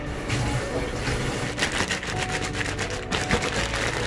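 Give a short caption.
Plastic bag crinkling and rustling as salted kyusen wrasse are kneaded by hand inside it to scrub off their slime.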